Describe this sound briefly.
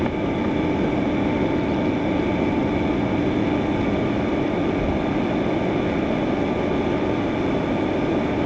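Small high-speed spindle running with a pointed engraving cutter scribing ruler graduation lines into a metal tap-holder body: a steady machine whine with several held tones.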